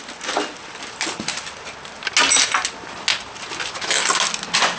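Footsteps crunching over junk and broken glass on a littered floor: uneven crackles and clinks of debris shifting underfoot, with the busiest crunching about two and a half seconds in and again near four seconds.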